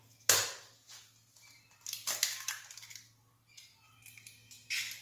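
An egg cracked once, sharply, on the edge of the mixing bowl about half a second in, then softer crackling as the shell is broken open and the egg drops into the creamed butter and sugar.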